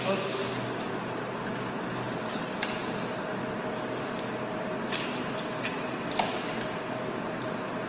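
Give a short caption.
Filleting knife cutting along a snapper's backbone on a plastic cutting board: a handful of short scrapes and taps scattered over a steady room hum.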